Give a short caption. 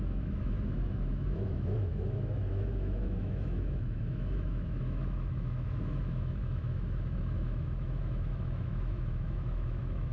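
Sport motorcycle's engine running at low revs as the bike rolls slowly in a low gear.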